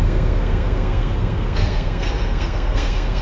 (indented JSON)
{
  "title": "Beermannstr., Berlin, Deutschland - preparation for demolition",
  "date": "2015-03-25 10:40:00",
  "description": "trees, ponds, gardens and allotments have vanished. workers prepare a house for demolition. the space is required by the planned motorway / Autobahn A100.\n(Sony PCM D50, DPA4060)",
  "latitude": "52.49",
  "longitude": "13.46",
  "altitude": "39",
  "timezone": "Europe/Berlin"
}